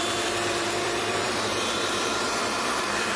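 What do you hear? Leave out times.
Portable flood-water pump's engine running steadily with a constant hum, water gushing from its discharge hose.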